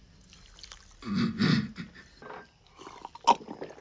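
A man gulping down a drink from a glass: wet swallowing and slurping noises in uneven bursts, with a sharp wet click about three and a half seconds in.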